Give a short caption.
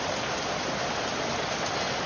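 A faint, steady, rain-like hiss with a few light ticks.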